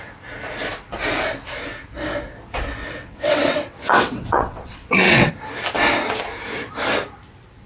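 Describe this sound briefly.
A man breathing hard and gasping, winded from heavy sets of burpees and kettlebell thrusters. Irregular breaths throughout, with a few louder gasps later on.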